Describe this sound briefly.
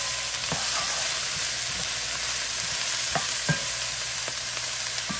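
Broccoli, Brussels sprouts and onions sizzling in a hot nonstick pan while being stirred with a spatula. The steady frying hiss is broken by several short scrapes and light knocks of the spatula against the pan.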